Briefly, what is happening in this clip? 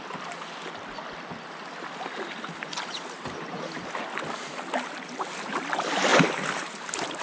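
Canoe paddle strokes in calm river water over a steady hiss.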